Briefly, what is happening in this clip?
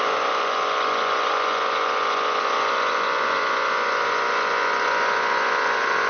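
AEG BH-22E rotary hammer drilling into a masonry block, motor and hammer action running steadily under load.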